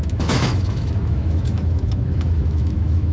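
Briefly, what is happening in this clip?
Dirt late model race car's V8 engine running slowly, heard from inside the cockpit.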